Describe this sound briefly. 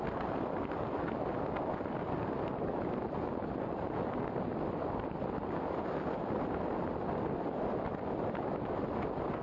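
Steady, loud rush of airflow buffeting the onboard GoPro camera of a Multiplex Easystar RC plane in flight.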